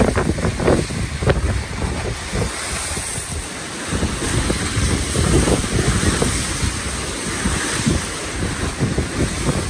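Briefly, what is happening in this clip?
Strong gusty wind buffeting the microphone over wind-driven, choppy water splashing against a bulkhead and boardwalk. This is storm wind piling sound water up onto the shore.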